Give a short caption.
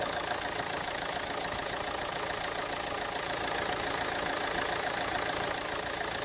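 Volvo V50's 2.0-litre four-cylinder turbodiesel idling steadily, heard close up in the open engine bay. It has just been started after a fuel filter change and is running to clear air bubbles still in the fuel system.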